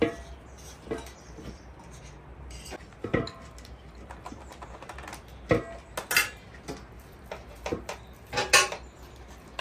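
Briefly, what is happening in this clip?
Metal utensils and dishes clinking and knocking now and then against metal trays, bowls and pots, some strikes ringing briefly.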